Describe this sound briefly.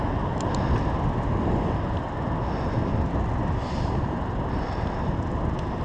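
Steady wind rush and road noise on a helmet-mounted camera's microphone while cycling, with motor traffic moving alongside.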